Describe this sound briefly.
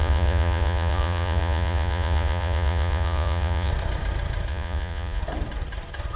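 Ursus tractor's diesel engine running under load with a fast, even knock, working a front loader.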